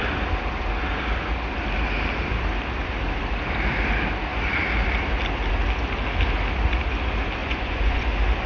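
Wind rumbling on the microphone over a steady outdoor hiss.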